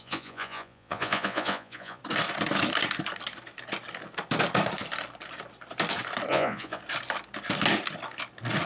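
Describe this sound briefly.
Cardboard insert and plastic packaging crinkling and rustling while a toy action figure is untwisted from its twist ties, with irregular clicks and small knocks.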